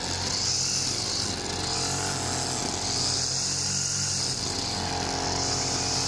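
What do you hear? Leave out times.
Backpack petrol brush cutter running steadily as its nylon-line trimmer head cuts grass.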